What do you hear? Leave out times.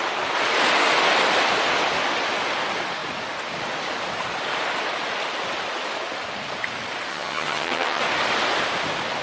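Sea waves breaking on a pebble shore.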